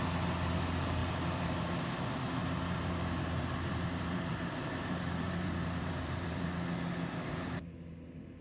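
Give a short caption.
Kubota combine harvester running.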